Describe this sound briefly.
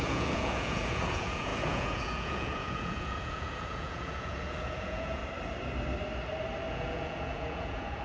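Seoul Subway Line 7 electric train pulling out of the station: a motor whine of several tones rises in pitch as it gathers speed, over a steady rumble of wheels on the rails.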